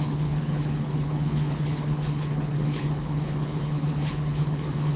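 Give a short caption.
Steady low hum of room equipment, with a few faint scattered clicks and taps.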